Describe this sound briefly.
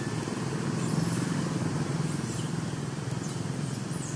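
Outdoor background sound: a steady low rumble, with scattered short, high, downward-sweeping chirps.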